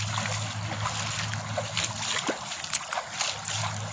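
Feet wading through shallow water, giving a continuous run of irregular splashes and sloshes, one with each stride.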